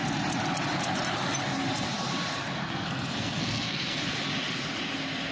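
Steady rushing noise of distant passing traffic, swelling about four seconds in and then easing off. Dense crackling clicks over the first two seconds.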